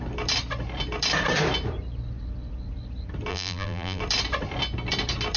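Small metal and plastic parts of a model tractor's three-point hitch clicking and clattering as the arms are handled and fitted to a toy cultivator frame. The clicks are loudest about a second in, and there is a low steady hum underneath.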